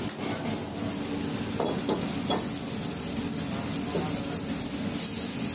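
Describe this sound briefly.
Oil sizzling in a steel wok over the steady rush of a gas wok burner.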